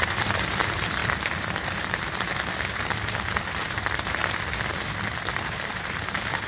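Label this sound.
rain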